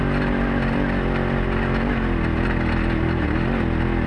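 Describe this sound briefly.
Arctic Cat Wildcat side-by-side's engine running under load on a rocky uphill trail, heard from inside the open cab.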